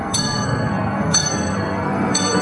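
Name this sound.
crossing bell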